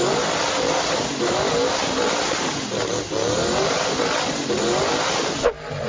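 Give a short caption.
Twin-turbocharged V8 car doing burnouts.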